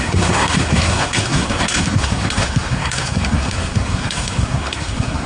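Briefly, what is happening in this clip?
A horse cantering on soft sand arena footing, its hoofbeats a run of dull thuds.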